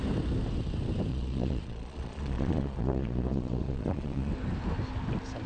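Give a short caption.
Wind rumbling on the microphone of a mountain bike ridden over rough trail, with scattered knocks and rattles from the bike over bumps.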